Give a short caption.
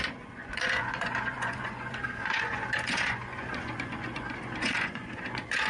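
Marbles rolling and clattering through plastic marble-run track, chutes and spiral funnels: many irregular sharp clicks and rattles as they hit and drop between pieces. A low steady hum runs underneath.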